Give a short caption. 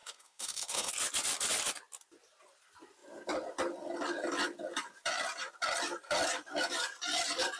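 Kitchen food-prep handling sounds.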